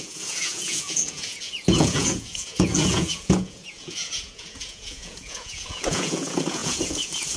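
Birds chirping steadily, with a few dull thumps and rustles of feed being handled about one and a half to three and a half seconds in and again a little later.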